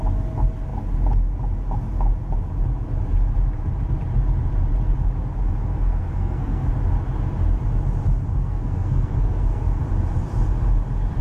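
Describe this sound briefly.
Steady low rumble of a car in motion, road and wind noise heard from inside the vehicle.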